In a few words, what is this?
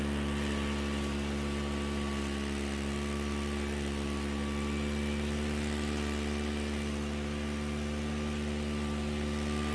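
lawn mower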